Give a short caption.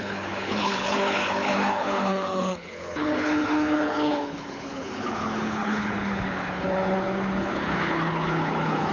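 Cars driven hard on a race track in a run of short clips cut together. Engines rev up and down as they pass, and tyres squeal with a wavering high pitch through the corners. The sound changes abruptly at each cut.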